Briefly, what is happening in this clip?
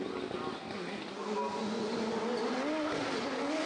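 Nova NP 01 hill-climb prototype's turbocharged 1.75-litre Honda engine at full throttle uphill, its pitch rising again and again and dropping sharply at each gear change.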